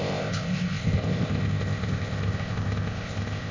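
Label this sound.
brush cutter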